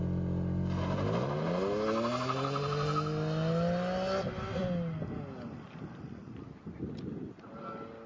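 BMW E46 M3's straight-six, breathing through a Rogue Engineering exhaust, held at a steady rev on launch control. About a second in it launches, and the revs rise steadily through first gear until about four and a half seconds in. Then the note drops and fades as the car pulls away.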